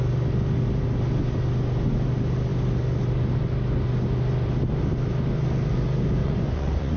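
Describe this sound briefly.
Yamaha TDM900's parallel-twin engine running at a steady cruise, holding one even drone, with wind buffeting the helmet camera's microphone.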